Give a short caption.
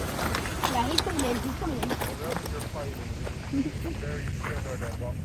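Steady low rumble of wind and water on a rocky shoreline, with faint, indistinct voices and scattered sharp clicks.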